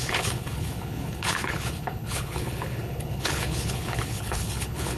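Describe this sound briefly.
Paper pages and tags of a handmade notebook being turned and handled: faint rustles and soft flicks at irregular moments, over a steady low room hum.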